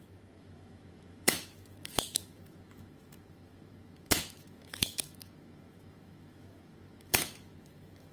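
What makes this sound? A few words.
desoldering pump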